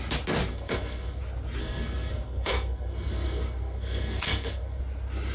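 Fabric and seams of a large stuffed toy horse ripping in short, sharp jerks as it is torn apart by hand, about six times, the loudest near the middle, over a steady low hum.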